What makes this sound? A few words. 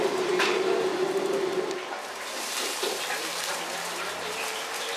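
deep frying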